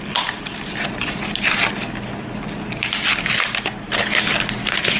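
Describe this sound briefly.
AA battery blister pack torn open by hand.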